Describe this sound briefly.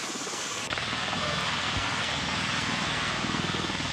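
V-22 Osprey tiltrotor's proprotors and turboshaft engines running in helicopter mode on the ground, a steady rushing rotor noise.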